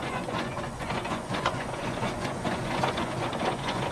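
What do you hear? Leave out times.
Small narrow gauge steam locomotive running with its train, heard from the footplate.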